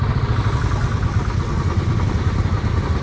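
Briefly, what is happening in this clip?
Royal Enfield motorcycle engine running steadily, with a fast even low pulse and no change in revs.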